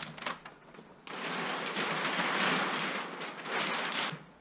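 A new sail's cloth rustling and crinkling as it is pulled out of its shipping box and shaken open, with packing paper. It is fainter for about the first second, then a loud steady rustle that stops shortly before the end.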